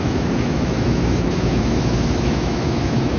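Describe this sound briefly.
Paint spray gun on an air hose hissing steadily as it sprays paint, with a steady low hum underneath.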